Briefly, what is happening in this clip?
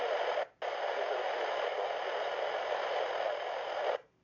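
Handheld airband scanner with its squelch opening on a transmission that carries only loud static hiss and no voice.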